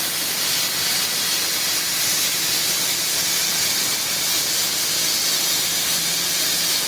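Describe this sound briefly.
Water well drilling rig running: a steady rushing hiss over a low, even engine hum, with no break or change.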